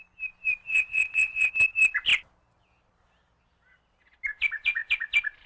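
Bird chirping: a fast run of about ten sharp chirps at roughly four a second, then, after a pause of about two seconds, a shorter run of four or five.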